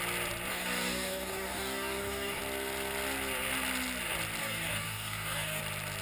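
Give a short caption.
Honda RC51's 999 cc V-twin engine running under way, its pitch climbing and falling with the throttle.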